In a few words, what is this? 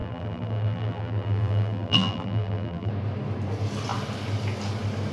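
tap water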